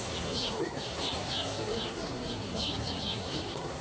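Small birds chirping repeatedly, several short high chirps a second, over a steady low background rumble of outdoor noise. A single sharp click about a second in.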